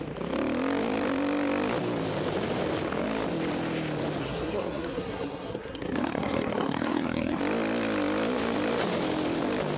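Dirt bike engine revving up and down with the throttle as it is ridden around a motocross track, picked up by the rider's onboard camera. The throttle is briefly shut off about five and a half seconds in, then opened again.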